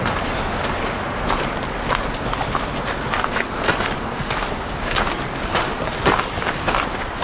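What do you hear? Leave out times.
Footsteps of hikers walking on a dirt and gravel trail, a run of irregular scuffs and crunches.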